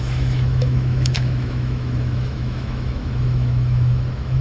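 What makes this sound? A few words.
trolling motor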